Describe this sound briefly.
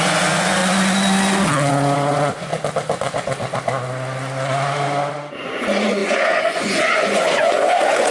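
Rally cars passing at speed in a run of separate passes, each engine at high revs with its pitch stepping down and back up through gear changes, with some tyre noise.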